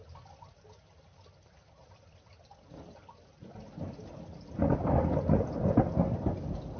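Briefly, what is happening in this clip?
Thunder.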